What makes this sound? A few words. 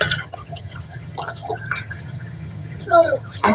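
speech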